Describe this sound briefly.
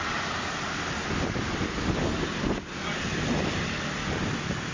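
City traffic noise.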